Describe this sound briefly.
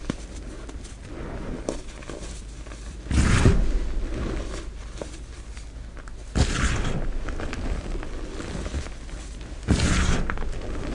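Hands crushing and scooping soft, crumbled gym chalk and reformed chalk pieces: a steady dusty crunching and rustling.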